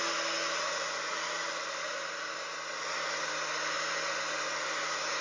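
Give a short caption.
Right angle grinder running at full speed with a Norton Rapid Strip Blaze non-woven ceramic disc pressed on a rusty, painted steel beam: a steady motor whine under the hiss of the disc scouring off rust and paint.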